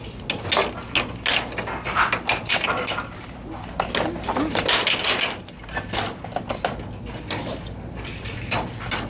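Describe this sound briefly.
Red plastic weights clicking and clattering as they are hung on and lifted off the pegs of several plastic math balances, in an irregular run of sharp clicks over a low steady hum.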